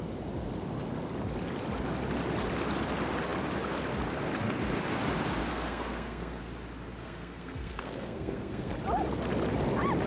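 Ocean surf washing in around the wading angler's legs. One surge of foam swells over a few seconds and eases off, and another comes in near the end. Wind rumbles on the microphone.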